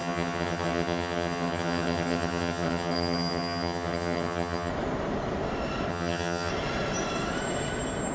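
Freight wagon wheels squealing thinly on the rails as a short train rolls slowly, high tones coming and going from about halfway, over a steady rail and diesel rumble.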